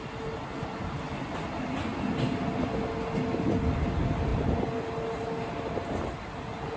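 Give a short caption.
Locomotive-hauled passenger train rolling slowly through a station, heard from an open coach window just behind the locomotive: a steady rumble with a humming tone that comes and goes.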